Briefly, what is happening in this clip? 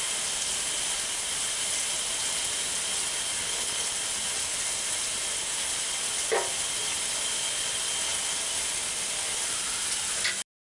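Hot shower running: water spraying in a steady hiss, heard from inside the enclosed, echoing shower stall.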